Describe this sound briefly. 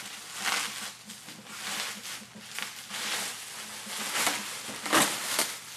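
Bubble wrap crinkling and crackling as it is slit with a utility knife and pulled off long shutter parts: irregular sharp crackles.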